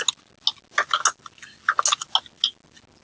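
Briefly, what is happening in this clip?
Computer keyboard keys tapped in an irregular run of about a dozen faint, separate clicks.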